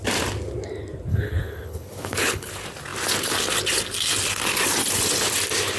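Leafy radish tops rustling and crackling as a large green Margelan radish is pulled from the bed and handled among the plants, louder in the second half.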